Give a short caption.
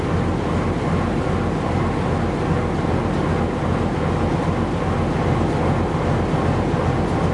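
Steady low drone and rumble of a ship's engine running.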